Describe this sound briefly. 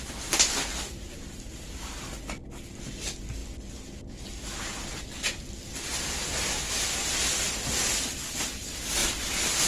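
Plastic bag and bubble-wrap packaging crinkling and rustling as it is handled, with scattered clicks and knocks.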